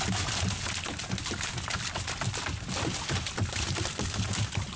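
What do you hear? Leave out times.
Water splashing, pouring and dripping off a wet cast net as it is hauled hand over hand out of the river into a canoe, with fish caught in the net.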